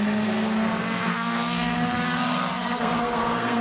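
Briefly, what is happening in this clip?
Several mini stock race cars' four-cylinder engines running hard around an oval track, their pitch rising and falling as they lift for the turns and pass by.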